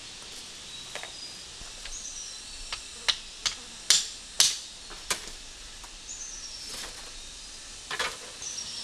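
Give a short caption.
Machete blade chopping and splitting bamboo.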